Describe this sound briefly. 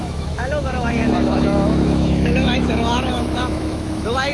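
Tractor-driven wheat thresher running while threshing wheat, a loud steady drone, with voices talking over it.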